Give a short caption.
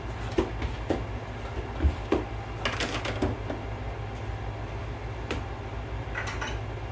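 Dishes and cutlery clinking and knocking as they are taken out of a dishwasher and put away: scattered clinks.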